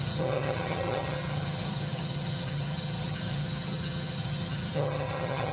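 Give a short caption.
Diesel freight locomotive horn sounding blasts for a grade crossing.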